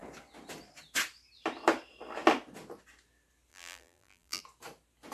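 Handling noises of small parts and tools: a string of short, sharp clicks, knocks and rattles, loudest about two to two and a half seconds in. No engine is running.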